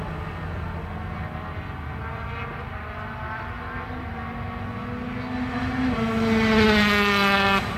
Donington Park Circuit, Derby, United Kingdom - british motorcycle grand prix 2005 ... 125 ...
british motorcycle grand prix 2005 ... 125 qualifying ... one point stereo mic to mini disk ...
22 August 2005, 09:00